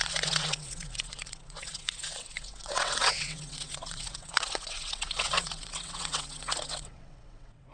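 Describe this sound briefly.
A car tyre rolling slowly over a stack of thin bowls, crunching and crackling them flat, with the car's engine running low underneath. The crunching comes in two long spells with a quieter stretch between.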